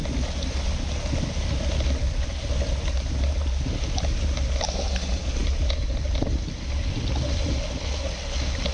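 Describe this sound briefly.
Steady wind buffeting and rumble on an action camera's microphone while a mountain bike rides a muddy, rough forest trail, with scattered small knocks and rattles from the bike.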